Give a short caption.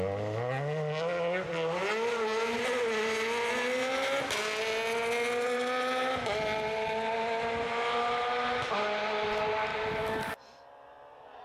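Peugeot 208 rally car's engine pulling hard out of a corner, its pitch climbing steadily, with a step at each of several gear changes.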